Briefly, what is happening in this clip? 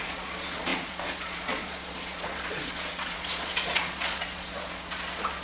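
Small handling noises: scattered soft clicks and rustles.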